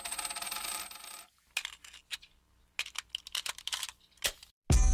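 Opening of a hip hop track: a fast rattle of clicks with a ringing tone for about two seconds, then a few scattered sharp clicks, then heavy bass beats starting near the end, about two beats a second.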